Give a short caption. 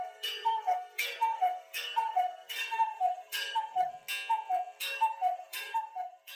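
Black Forest 8-day cuckoo clock striking twelve: the low-pitched two-note cuckoo call from its wooden bellows pipes, a higher note falling to a lower one, repeated evenly many times. Each call comes with a ringing strike on the clock's stainless-steel wire gong.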